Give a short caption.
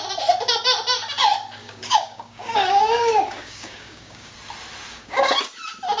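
Baby laughing hysterically in long runs of rapid, high-pitched laughs.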